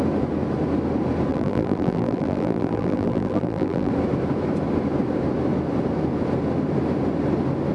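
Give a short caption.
Steady cabin noise of a Boeing 737-800 in flight, heard from a window seat over the wing.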